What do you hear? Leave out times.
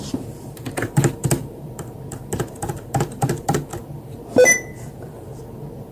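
Typing on a computer keyboard: an irregular run of key clicks.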